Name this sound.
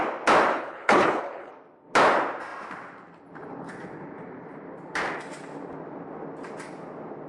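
gunshot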